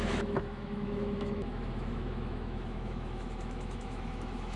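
A rush of wind and water cuts off about half a second in, followed by a single sharp click, a paint can lid being pried open. A steady low mechanical hum then runs on, with faint light ticks as the paint is stirred.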